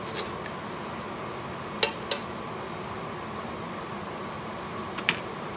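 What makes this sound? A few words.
can and pot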